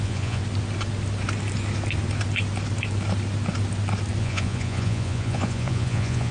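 Mother cat faintly chewing and licking, with soft wet clicks and smacks, as she eats the afterbirth just after giving birth. A steady low hum runs underneath.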